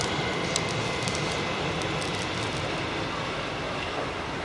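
DB Class 440 electric multiple unit running away along the station tracks: a steady rumble that slowly fades, with a few sharp clicks in the first second and a half and a faint high whine that dies away about half a second in.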